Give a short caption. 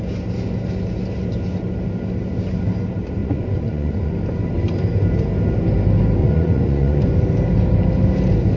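Car engine and road noise heard from inside the cabin while driving slowly.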